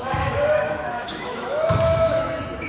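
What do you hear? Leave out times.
Indoor volleyball match: players' voices calling out and talking, with repeated short thuds of the ball being hit and bouncing on the court.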